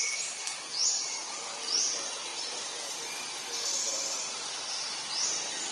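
Insects calling in the forest canopy: a high buzzing call that rises in pitch and repeats about once a second, over a steady background hiss, with faint chirps lower down.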